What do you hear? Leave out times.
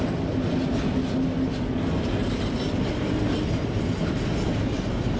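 Class 60 diesel-electric locomotive, with its Mirrlees eight-cylinder engine, passing at steady speed.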